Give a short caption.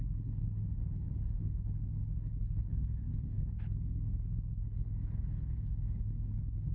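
Demolition derby minivan's engine running steadily, heard from inside the stripped cab, with voices shouting over it at times.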